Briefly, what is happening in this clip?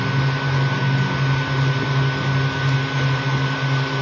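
Creality Ender 3 V2 3D printer printing.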